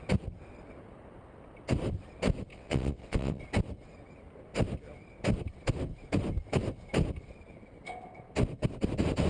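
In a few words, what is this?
balloon burner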